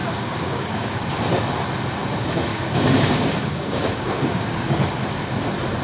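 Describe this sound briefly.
Inside a passenger train coach running through a station without stopping: the steady noise of wheels on the rails and the coach in motion, with voices in the background.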